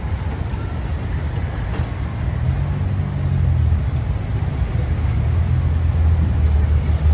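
City street traffic: a steady low engine rumble from passing and waiting cars, growing louder about two and a half seconds in.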